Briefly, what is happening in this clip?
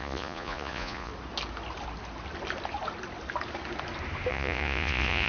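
Running water.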